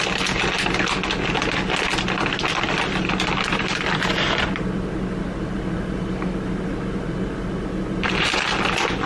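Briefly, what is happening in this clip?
Plastic shredded-cheese bags crinkling as cheese is shaken and sprinkled out of them, in three spells of rapid crackling, with a low steady hum underneath.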